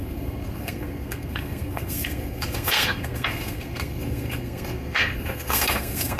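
A few short rustles and crackles of handling, the loudest about three seconds in and a cluster near the end, over a steady low hum.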